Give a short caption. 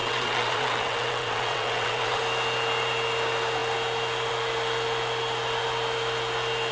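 Steady hum and hiss of an underground metro station's ventilation, with a constant low drone and a steady mid-pitched tone over it.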